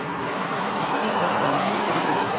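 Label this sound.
traffic noise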